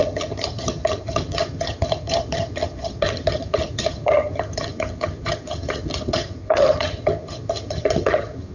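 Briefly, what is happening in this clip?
A stirring stick mixing slime glue with baking soda in a plastic jar, clicking and scraping against the sides in quick irregular strokes, with a few louder knocks.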